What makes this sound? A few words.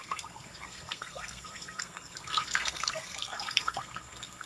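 dripping water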